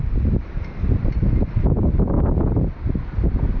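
Strong wind buffeting the microphone, a gusty rumble that rises and falls in level.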